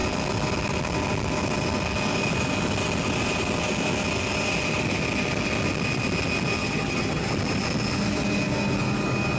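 Helicopter in flight heard from inside the cabin: steady engine and rotor noise with a constant high whine.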